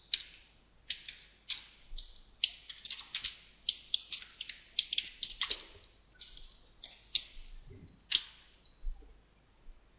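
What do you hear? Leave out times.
Computer keyboard typing: short, irregular keystrokes coming in small bursts.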